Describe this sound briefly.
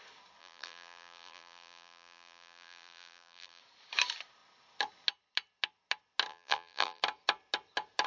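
Hammer tapping the metal grease cap onto the rear wheel hub of a VW Golf Mk3 drum brake.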